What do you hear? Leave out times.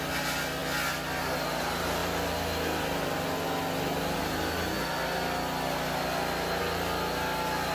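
High-speed rotary sander-polisher running continuously against a stainless steel tank, a steady machine whine whose pitch wavers slightly as the pad is worked over the metal.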